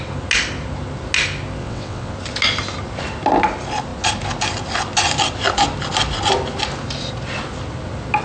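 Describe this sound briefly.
A Japanese shoulder plane (kiwa-ganna) shaving the inside corner of a timber joint in runs of quick, short strokes. Pauses and a few sharp single knocks break up the runs.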